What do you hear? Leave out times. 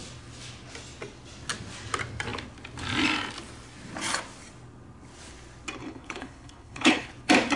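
Plastic LEGO bricks being handled and fitted together, giving irregular clicks and rattles.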